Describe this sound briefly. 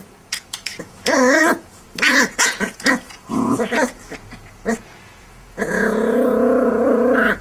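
Welsh Terrier puppy and an older terrier growling at each other in play, about six growls.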